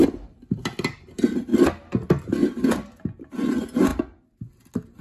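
Flat-nose shovel blade scraping hard along a wooden subfloor, prying up carpet tack strip and staples: rough scrapes with sharp knocks and clicks, roughly one stroke a second.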